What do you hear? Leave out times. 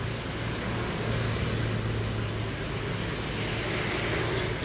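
Steady engine hum and road noise from a motor vehicle moving slowly in traffic.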